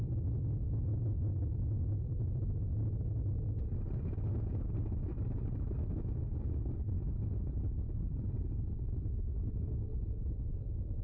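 Deep, loud, steady rumble of a nuclear explosion's blast, running on without a break.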